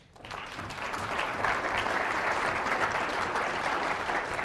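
Audience applauding, a dense patter of many hands clapping that swells up over the first second and then holds steady.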